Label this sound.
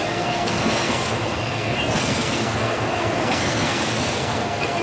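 freight train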